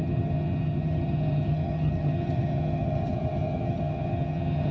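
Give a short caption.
The Boeing 737-800's CFM56-7B turbofan engines running at takeoff thrust, heard inside the cabin from beside the engine as the jet rolls and lifts off. A steady low rumble with a steady multi-tone whine on top.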